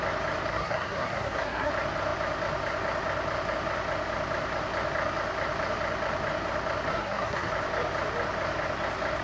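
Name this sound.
machine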